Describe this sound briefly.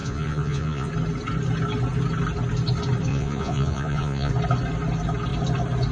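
Kitchen tap water running: a steady splashing hiss over a low hum, with small clicks and rustles of gloved hands working a flour tortilla.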